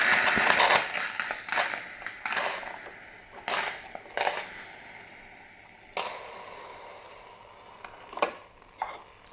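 Hiss and crackle from the just-finished single-cup drip coffee maker, steaming with its lid open, loud at first and fading over the first few seconds. A handful of separate plastic clicks and knocks follow as the filter basket is lifted out of the brewing chamber.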